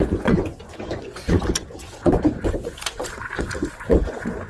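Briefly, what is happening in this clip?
Sea water slapping against the hull of a small fishing boat, with irregular low thumps and knocks.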